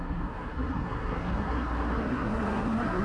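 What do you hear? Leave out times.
A motor vehicle passing close by, its noise growing steadily louder as it approaches.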